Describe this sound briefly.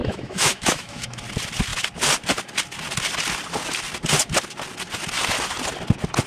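Plastic bubble wrap rustling and crackling and a cardboard shipping box being handled while a laptop is packed, with sharper clicks and knocks in the last part.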